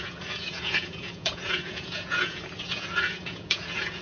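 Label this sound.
spatula stirring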